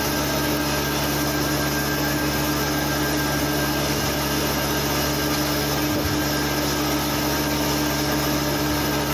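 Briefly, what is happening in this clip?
Foley Belsaw circular sawmill running.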